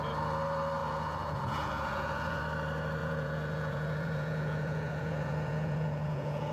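Ferrari FF's 6.3-litre V12 running steadily at low revs as the car pulls slowly away, heard close to the exhaust. The note dips briefly in pitch about one and a half seconds in, then holds steady.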